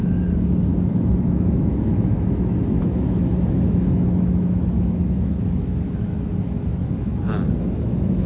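Steady drone of a jet airliner's cabin in flight, engine and air-conditioning noise with a low hum. A brief sharp sound about seven seconds in.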